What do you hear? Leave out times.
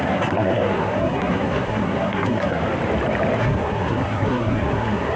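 Steady wind and water noise around a small fishing boat at sea, with a few faint clicks.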